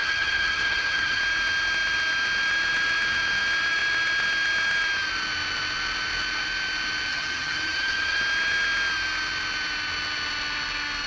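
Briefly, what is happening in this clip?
MJX F645 RC helicopter's electric motors whining in flight, picked up close by its onboard camera.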